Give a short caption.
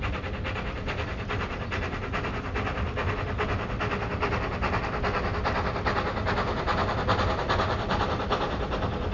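Narrow-gauge saddle-tank steam locomotive working toward the listener with a train of coaches, its rapid chuffing exhaust and running gear getting steadily louder as it nears.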